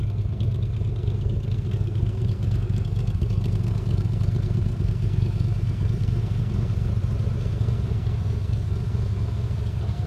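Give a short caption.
Shelby Cobra roadster's engine idling steadily, a low, even engine note with no revving.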